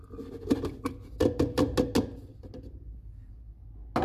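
A quick run of about six sharp hard-plastic knocks, some four a second, as a plastic bowl knocks against a tall plastic blender beaker while tomato pulp is tipped into it; one more, louder knock near the end.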